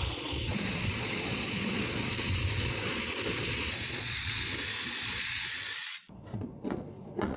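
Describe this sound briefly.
Paint spray hissing steadily, with a louder stretch carrying a low rumble early on.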